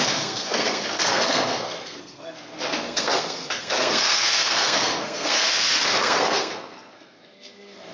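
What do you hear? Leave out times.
Corrugated metal roofing sheets being handled and dropped onto a pile.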